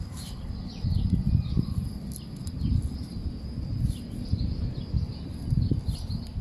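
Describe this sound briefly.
Birds chirping in many short falling notes over a steady high buzz.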